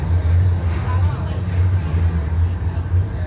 Soundscapes > Urban
TTC Subway Line 1 Ambience - Museum to Union
TTC Subway train ride from Museum to Union. Ambience, including next station announcements. Recorded with iPhone 14 Pro Max, on September 13 2025.
ambience, announcement, subway, toronto, transit, ttc, voices